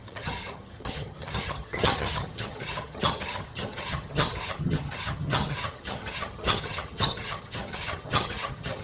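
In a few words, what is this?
stationary engine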